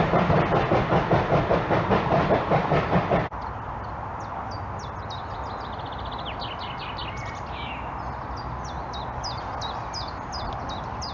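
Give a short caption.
Bagnall steam saddle tank locomotives and their coaches passing and drawing away: a rhythmic beat of exhaust and wheels clicking over rail joints, fading steadily.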